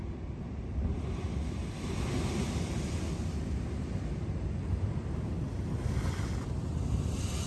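Ocean surf washing over a rock shelf, with two surges of breaking water, the stronger one near the end. Wind rumbles steadily on the microphone underneath.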